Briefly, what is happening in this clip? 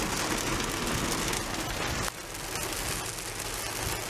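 Heavy rain pelting the roof and windshield of a moving car, heard from inside the cabin as a dense, steady drumming hiss.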